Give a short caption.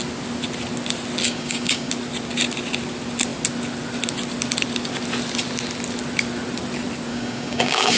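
Fingers handling plastic insect-specimen packaging: scattered small crinkles and ticks.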